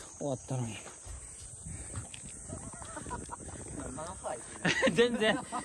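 Short stretches of a man's voice, with no clear words, come about half a second in and again near the end. A steady high-pitched insect drone runs underneath.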